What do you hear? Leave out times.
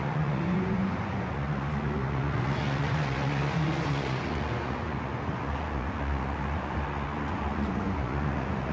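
Car engines running over a steady hum of road traffic.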